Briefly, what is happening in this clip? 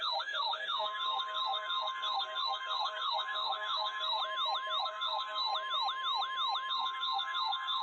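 NOAA weather radio receiving a Required Weekly Test.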